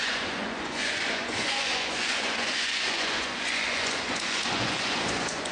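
Hand tool turning a bolt at the rear axle of a ride-on toy buggy's plastic gearbox: repeated scraping and rubbing that swells and fades about once a second, with scattered sharp clicks.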